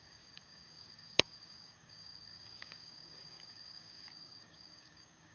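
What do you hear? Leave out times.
Insects trilling in a steady, high-pitched chorus, the trill breaking off briefly now and then.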